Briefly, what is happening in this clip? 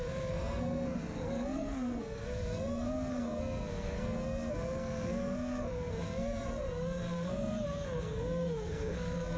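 FPV quadcopter's brushless motors and propellers whining.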